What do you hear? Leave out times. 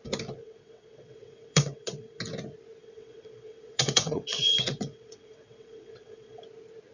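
Typing on a computer keyboard: irregular runs of key clicks broken by short pauses, over a faint steady hum.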